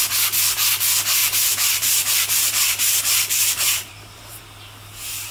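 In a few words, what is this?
sandpaper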